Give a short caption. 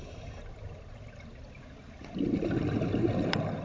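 Open-circuit scuba divers' breathing heard underwater.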